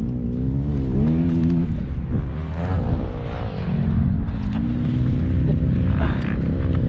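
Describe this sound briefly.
Single-cylinder four-stroke Kawasaki KX250F motocross bike engine running under load on a dirt track, its revs rising and falling several times as it is ridden through the throttle and gears.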